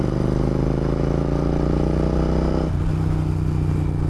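Royal Enfield Continental GT 650's parallel-twin engine being ridden under acceleration, its pitch rising steadily, then dropping suddenly about three seconds in with an upshift and running on at a steady pitch.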